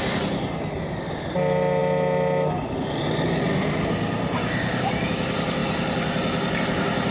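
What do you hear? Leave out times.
Sound kit in a Kyosho Blizzard SR RC snowcat playing a steady simulated engine sound through its speaker while the model drives.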